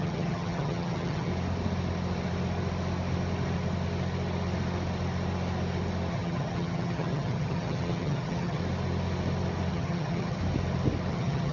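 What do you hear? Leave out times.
Lift-bridge span machinery running with a steady low drone and hum while the lift span is lowered to close the deck.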